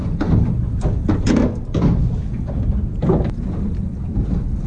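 Steady low rumble of the boat with wind on the microphone, broken by a handful of short knocks and slaps as a large snapper is handled on the deck mat.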